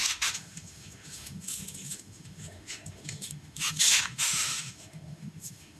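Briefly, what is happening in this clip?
Kittens feeding at a black plastic food tray on a tile floor.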